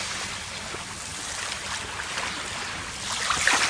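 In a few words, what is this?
sea waves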